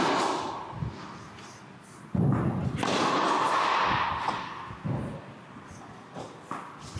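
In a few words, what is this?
tennis racket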